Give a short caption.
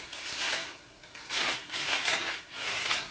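Thin plastic clothing bag crinkling and rustling in a run of irregular bursts as it is opened and a knit sweater is pulled out of it.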